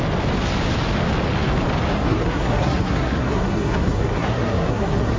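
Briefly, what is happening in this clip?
Heavy, steady wind rushing over the microphone of a rider on a Zero electric motorcycle at highway speed.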